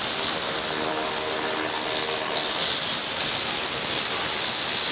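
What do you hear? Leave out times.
Tornador compressed-air cleaning gun spraying a mix of rubbing alcohol, blue Windex and water over an amplifier circuit board to blow out solder debris and crud.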